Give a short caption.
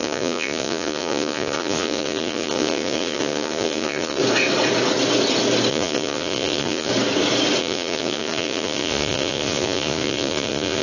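A steady rushing noise like running water, with a few faint light clicks as a diamond-painting pen picks resin drills from a plastic tray and sets them on the canvas.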